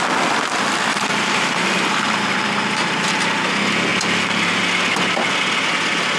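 A car pulling up to the roadside and idling with a steady low hum. A few sharp clicks, the loudest a little after five seconds in, come as a car door is unlatched and swung open.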